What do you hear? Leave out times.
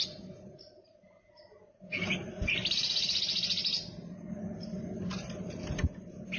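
Olive-winged bulbul (kapas tembak) singing.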